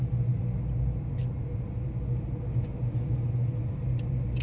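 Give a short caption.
A steady low machine drone, like a running engine, holds at an even level throughout, with a few light clicks scattered over it.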